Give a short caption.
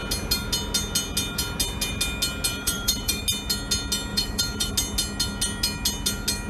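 Grade-crossing warning bell ringing steadily and rapidly over the engine of an EMD GP38-2 diesel locomotive (a 16-cylinder two-stroke 645) at the crossing.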